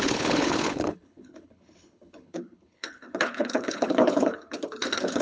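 Self-tapping screws and water rattling and sloshing inside a steel fuel tank as it is shaken to scour off rust and varnish; the shaking stops about a second in. After a short pause, about two seconds of further rattling and scraping from the tank, full of sharp clicks.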